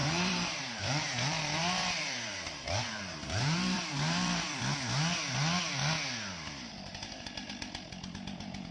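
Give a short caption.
Chainsaw felling a tree.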